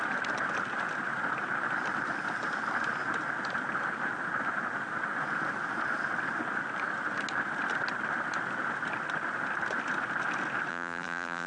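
Heavy rain falling steadily in a storm, a constant hiss with scattered sharp ticks of drops striking close by.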